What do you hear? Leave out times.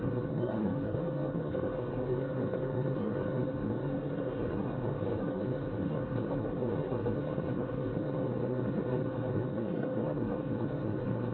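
Steady rush of wind over a bike-mounted action camera's microphone on a fast bicycle descent, with tyre noise on the asphalt and a faint steady hum underneath.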